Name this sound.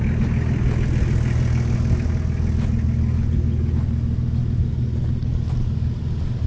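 car engine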